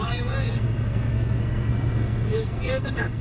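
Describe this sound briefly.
Semi truck's diesel engine and road noise droning steadily inside the cab.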